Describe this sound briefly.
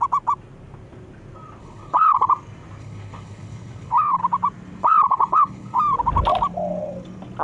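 Zebra dove (perkutut) cooing.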